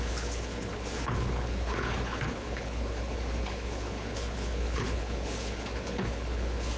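A few separate light knocks and rustles, about five in all, over a steady low hum.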